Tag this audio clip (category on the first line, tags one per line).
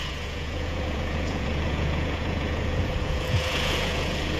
Sound effects > Other mechanisms, engines, machines
Auto
Avensis